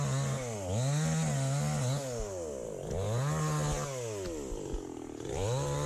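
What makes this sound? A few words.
chainsaw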